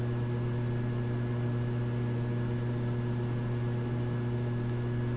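Steady electrical hum with a constant hiss underneath, unchanging throughout: the background noise of the recording setup, with no other sound.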